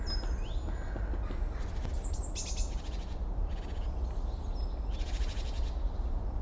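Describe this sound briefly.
Late-summer forest ambience.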